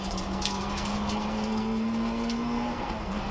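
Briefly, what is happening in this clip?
Citroën AX rally car's four-cylinder petrol engine driven hard, heard from inside the cabin, its pitch climbing slowly and dropping back several times as it changes gear. Frequent short knocks and rattles from the car run over the engine.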